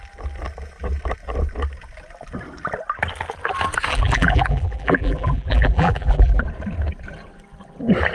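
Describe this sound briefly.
Underwater.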